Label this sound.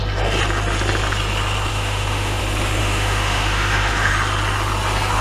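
aerosol can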